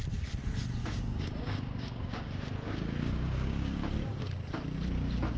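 Knife blade scraping scales off a fish on a wooden chopping block, quick strokes about four or five a second. A motorcycle engine passes in the middle.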